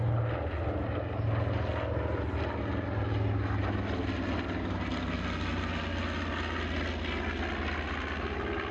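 North American B-25 Mitchell bomber's two Wright R-2600 14-cylinder radial engines running in a loud, steady drone as the aircraft flies a display pass, the pitch shifting gently as it goes by.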